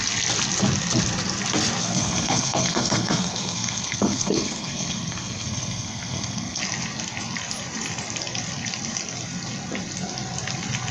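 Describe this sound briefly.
Meat, onions and parsley sizzling in a tagine base over a gas burner: a steady hiss.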